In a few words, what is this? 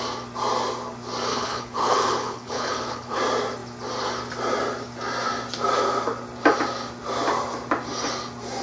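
breathing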